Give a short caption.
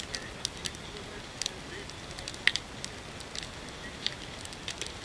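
Fire of split firewood logs crackling.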